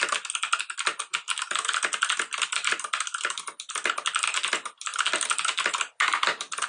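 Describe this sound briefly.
Fast typing on clicky mechanical keyboards: a Rakk Lam-Ang Pro with Kailh Bronze Speed switches, which click on both press and release, and a Geek GK64 with Gateron Blue switches.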